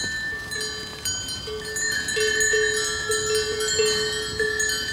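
Cowbells on a herd of long-horned Barrosã cattle clanking as the cows walk through the pasture. Several bells of different pitches ring over one another at irregular moments, and a lower bell strikes about twice a second in the middle stretch.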